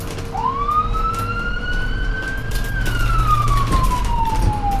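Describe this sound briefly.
Emergency-vehicle siren wailing slowly.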